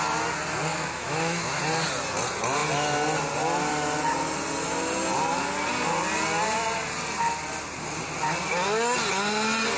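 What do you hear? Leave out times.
Several quarter-scale RC race cars' Zenoah 270RC two-stroke petrol engines buzzing as they race through the corner, their pitches rising and falling with the throttle and overlapping.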